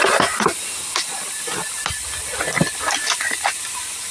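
Rustling and scattered sharp clicks from a mesh net bag of live crabs being handled, with two louder clicks near the middle.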